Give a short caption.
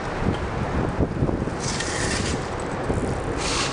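Steady low rumble of traffic on the highway bridge overhead, mixed with wind on the microphone.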